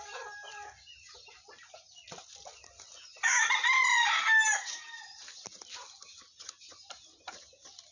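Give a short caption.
Gamecock roosters crowing and clucking. Fainter calls come from birds in the pens.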